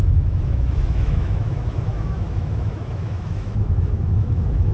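Wind buffeting the microphone on the open deck of a moving ferry, over the rush of the boat's churning wake.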